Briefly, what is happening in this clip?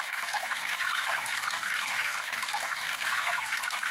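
Gentle flowing water trickling steadily, with fine splashing detail and no change in level.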